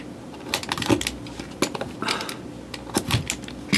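A cardboard trading-card box being handled and lifted from its outer box: scattered light taps and clicks, with a short scrape just after two seconds and a sharper knock at the very end.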